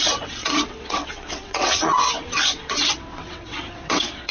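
Metal spatula scraping and stirring thick mashed pumpkin around a metal kadai, in repeated short scrapes about two a second.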